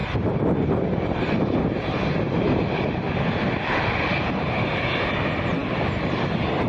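Boeing 787 Dreamliner's twin jet engines running at taxi power as the airliner turns on the taxiway, a steady rumble.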